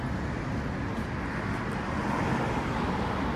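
Steady road traffic noise from a city street, swelling a little about halfway through.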